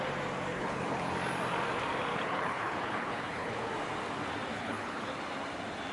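A line of cars and a small flatbed truck driving past one after another: a steady wash of engine and tyre noise.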